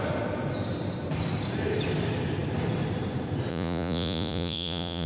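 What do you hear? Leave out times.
Indoor volleyball in play: the ball being struck and slapping the wooden court floor, with sneakers squeaking and players calling out, all echoing in a large sports hall.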